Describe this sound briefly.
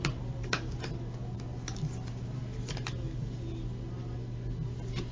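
A few faint clicks and taps of a trading card and a rigid plastic toploader being handled.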